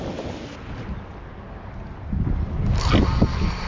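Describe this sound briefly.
Wind buffeting the microphone and rod-and-reel handling.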